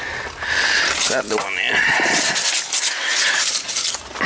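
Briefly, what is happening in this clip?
A stiff hand brush scrubbing the oil-coated sheet-metal base pan of an air-conditioning condenser unit, in quick repeated back-and-forth strokes.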